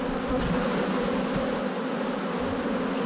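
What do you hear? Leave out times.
Honeybees from an opened hive buzzing steadily, a low hum with an overtone.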